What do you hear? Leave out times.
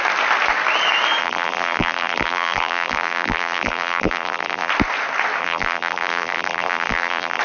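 Audience applauding a concert band: dense, steady clapping from a hall full of people.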